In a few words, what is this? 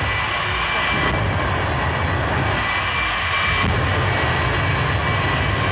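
jet engine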